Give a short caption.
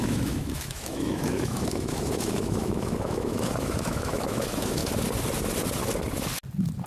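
A continuous rough animal growling that swells and fades.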